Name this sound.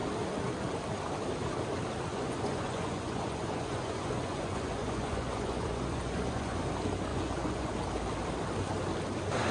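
stream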